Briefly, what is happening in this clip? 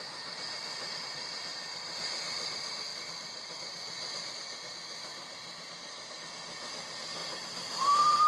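Peckett saddle tank steam locomotive running with a steady hiss of steam escaping from its cylinder drain cocks.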